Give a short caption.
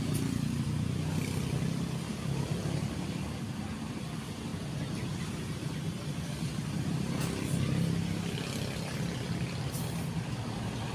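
Steady low rumble of a motor vehicle engine running nearby, with a few faint, brief scrapes.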